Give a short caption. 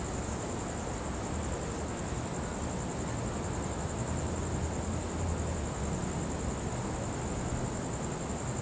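Crickets trilling in one steady high-pitched tone, over a low rumble that swells and fades a few times.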